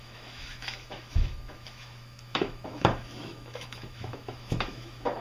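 Clear plastic zip-top bag rustling and crinkling as it is handled, with a dull thump about a second in and several sharp knocks and clicks of things set down against a cardboard box and tabletop. A low steady hum runs underneath.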